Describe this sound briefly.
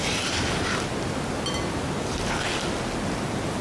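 Silicone spatula folding cocoa powder into thick melted-chocolate batter in a glass bowl: soft scraping, squishing strokes.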